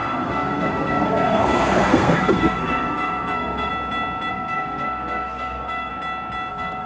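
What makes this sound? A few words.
crossing bell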